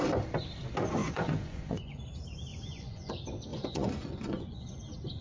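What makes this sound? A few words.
hitch bracket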